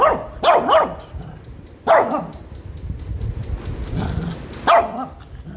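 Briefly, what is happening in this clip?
Shih Tzu puppy barking, about ten short sharp barks, several in quick pairs: angry barks at being brushed after a bath.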